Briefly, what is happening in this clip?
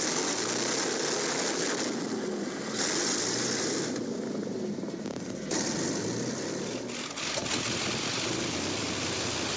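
Piston aero engines of a WWII four-engined bomber starting up and running, with propeller noise.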